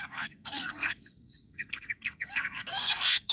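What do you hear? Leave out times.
Jungle bush quail calling.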